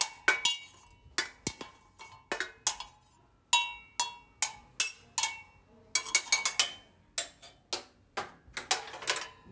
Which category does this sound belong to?
Sound effects > Human sounds and actions